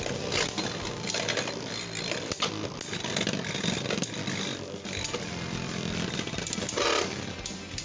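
Two Metal Fight Beyblade tops, Bahamdia Dragooon and Saramanda Ifrit, spinning and grinding across a plastic Zero-G stadium, their metal wheels clashing in repeated sharp clacks. The hardest hit comes about six and a half seconds in.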